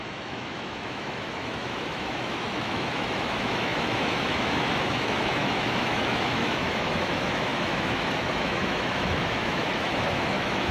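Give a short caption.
Steady rain falling.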